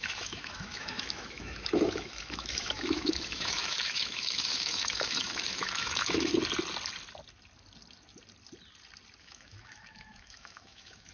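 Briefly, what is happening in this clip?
Water from a garden hose running and trickling into a metal basin of strawberries as they are rinsed. It comes in two stretches.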